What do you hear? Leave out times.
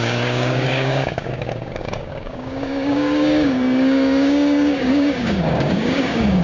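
Several rally cars at full throttle, one after another, starting with a classic Porsche 911's air-cooled flat-six. The engines rev up and drop again and again through gear changes and lifts for corners, with short lulls between cars.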